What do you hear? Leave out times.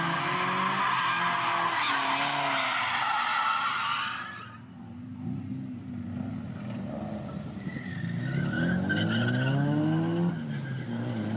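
Drift cars sliding through a cone course: engines revving up and down and tyres squealing.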